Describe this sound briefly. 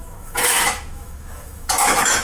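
Metal kitchen vessels and utensils clattering on the stove counter.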